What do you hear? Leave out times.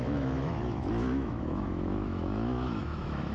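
Dirt bike engine revving up and down continuously as it is ridden hard through the turns of a woods motocross track, heard from the rider's camera.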